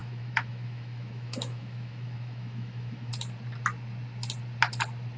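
Computer mouse button clicks, about eight short sharp clicks at irregular intervals, a couple of them in quick pairs, over a steady low electrical hum.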